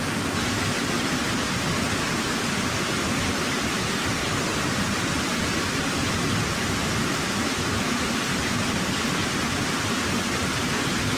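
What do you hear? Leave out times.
Steady, even rushing noise that never changes, with no distinct knocks, crackles or breaths standing out.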